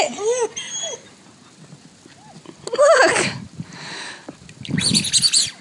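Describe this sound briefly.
Wolf-hybrid pup crying and whining in distress over his teddy bear out of reach: high-pitched cries in short bouts with pauses between, several sliding down in pitch.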